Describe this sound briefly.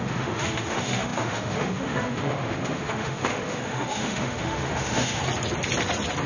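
Dishes being washed by hand: water splashing and running steadily, with scrubbing and scattered small clinks and knocks.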